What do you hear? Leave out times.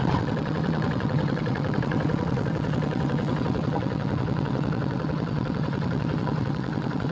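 Two-wheel hand tractor's engine running steadily as it works through a flooded rice paddy.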